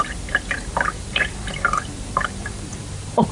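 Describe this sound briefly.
Rice wine poured from a porcelain ewer into a small porcelain cup, trickling and splashing in short irregular bursts.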